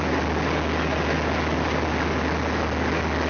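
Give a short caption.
Diesel locomotive engine running steadily at close range: a loud, even rumble over a steady low hum.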